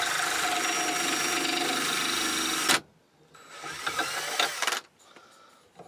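Cordless drill running at full speed, spinning a softwood dowel blank through a dowel-making jig's cutter. It stops suddenly about halfway, followed by light clinks and rattles as the dowel is worked back out of the jig. The cutter is tearing chunks out of the softwood rather than cutting a clean dowel.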